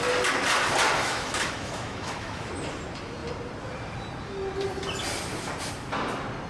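Metal factory ambience: a steady, loud din of running machinery, broken by several louder hissing, clattering bursts, the biggest about a second in and others in the second half. A few short faint whines sound over the din.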